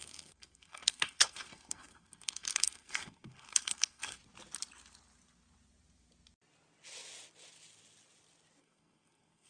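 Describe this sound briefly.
Hands squishing and pressing slime in a run of short clips, making sticky popping and crackling clicks.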